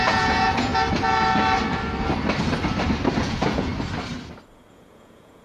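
Train horn blowing for about two seconds over the clatter of train wheels on rail joints; the clatter goes on after the horn stops and then cuts off abruptly near the end.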